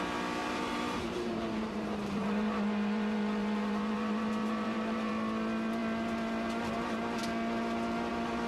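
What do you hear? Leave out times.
Talbot Samba rally car's engine heard from inside the cabin, pulled hard through the gears.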